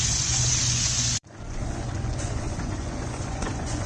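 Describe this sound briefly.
Meat and vegetables sizzling loudly in hot oil in a wok, a steady hiss.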